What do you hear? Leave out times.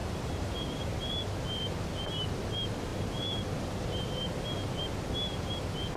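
Crickets chirping steadily at night over a low outdoor background hum, with a few faint sharp clicks.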